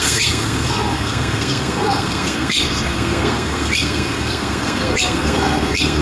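Birds chirping: short, sharp, falling chirps at irregular intervals about a second or so apart, over a low, steady background hum.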